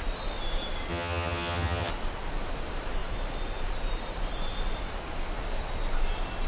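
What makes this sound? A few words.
turkey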